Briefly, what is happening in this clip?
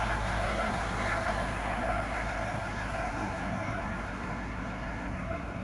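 Massey Ferguson 385 tractor's four-cylinder diesel engine running steadily under load as it pulls a laser land leveler through loose soil.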